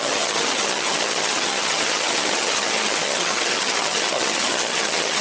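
Steady rush of a waterfall pouring into a pool.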